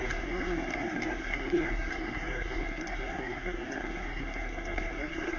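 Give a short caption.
Steady rumble of a bicycle rolling along a gravel road: tyre noise on the grit and wind on the camera's microphone, with light ticks scattered throughout. It slowly gets louder.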